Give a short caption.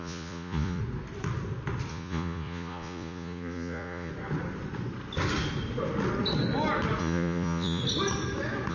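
Basketball game in a gym: a ball bouncing on the hardwood court and players' sneakers squeaking, with voices chattering in the background, all echoing in the large hall.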